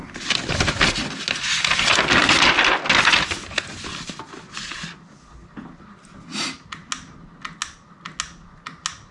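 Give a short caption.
Scattered clicks and knocks with two short high chirps.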